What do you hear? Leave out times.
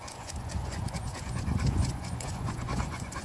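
A large dog panting as it trots alongside, with the walker's footsteps on the pavement.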